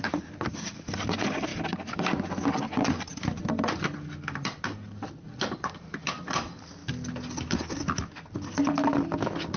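Plastic cat carriers being handled and fastened: a run of irregular clicks, knocks and rattles from the plastic shells and wire doors.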